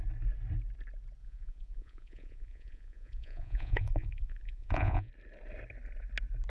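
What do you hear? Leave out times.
Water sloshing and rumbling, muffled as heard through a submerged camera, with scattered knocks and swells of louder churning as a swimmer moves underwater.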